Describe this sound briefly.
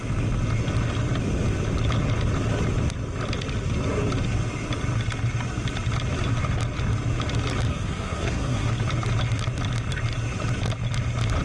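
Steady rush of wind over an action camera's microphone mixed with tyres rumbling on a loose dirt trail during a fast mountain-bike descent, with scattered clicks and rattles from the bike.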